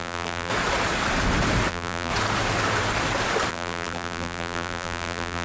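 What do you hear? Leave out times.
Heavy rain falling steadily, an even dense hiss of drops.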